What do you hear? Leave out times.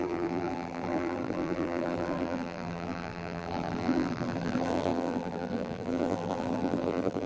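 Electric giò grinder (a bowl-type chopper) running, pounding raw horse meat into a smooth paste.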